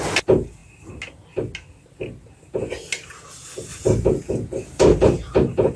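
Metal engine parts and tools being handled on a workbench during assembly: a series of light, irregular knocks and clicks, with a brief scraping rustle at the start and a louder knock a little after four and a half seconds in.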